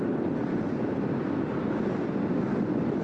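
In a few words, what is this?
wind noise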